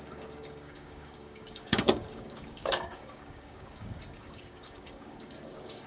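Wet fish fillet and fillet knife handled on a cutting board: a sharp knock about one and a half seconds in, a smaller one a second later and a faint one after that, over a low steady hum.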